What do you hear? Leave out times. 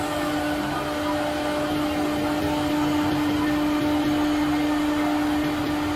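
CNC router spindle milling a metal plate: a steady whine over the gritty noise of the cutter biting the metal.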